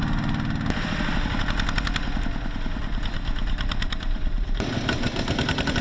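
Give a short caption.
Kubota two-wheel tractor's single-cylinder diesel engine running steadily while pulling a trailer loaded with sacks of rice through a muddy field.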